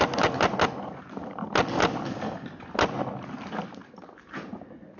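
Paintball markers firing: a quick string of about six shots in the first second, then single shots spaced out, growing fainter toward the end.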